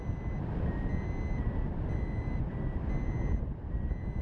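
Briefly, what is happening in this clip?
Arduvario ESP32 variometer sounding its lift signal: a string of short high beeps whose pitch shifts slightly up and down, meaning the paraglider is climbing faster than the +0.15 m/s beep threshold. Heavy wind rumble on the microphone from the airflow in flight is the loudest sound under the beeps.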